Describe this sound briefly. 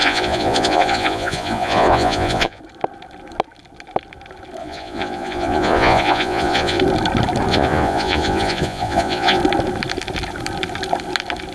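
Muffled underwater sound picked up by a camera held below the surface while snorkeling.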